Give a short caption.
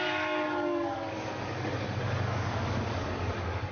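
SunRail commuter train passing at speed, cab car first, sounding its horn for the grade crossing.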